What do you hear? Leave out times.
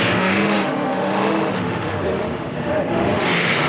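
Off-road race car engines revving hard, their pitch climbing and dropping again and again.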